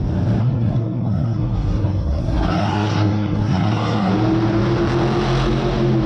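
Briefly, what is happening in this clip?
Monster truck's supercharged V8 engine running loud.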